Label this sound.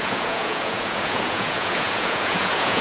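swimmers splashing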